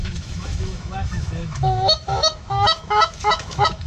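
Goose honking: a few faint honks, then a rapid run of about ten loud, short honks in the second half.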